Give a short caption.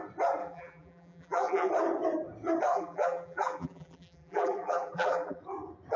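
Dogs in shelter kennels barking over and over.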